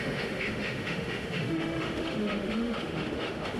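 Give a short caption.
OO gauge model steam locomotive with onboard sound giving a short whistle.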